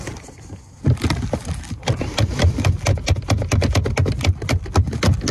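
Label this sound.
clutch pedal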